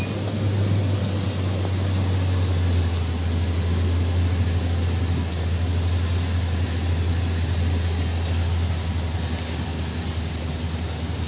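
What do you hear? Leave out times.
Toyota Noah 4WD minivan's engine heard from inside the cabin while driving on a muddy, waterlogged dirt road.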